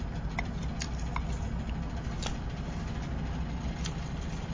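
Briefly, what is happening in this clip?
Table eating sounds.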